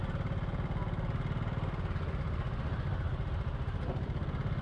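Small motor scooter engine running slowly close by, a steady low engine sound without pauses.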